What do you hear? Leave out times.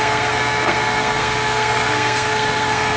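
Vanguard CW61 40" x 80" engine lathe running, its headstock giving a steady hum made of several steady tones.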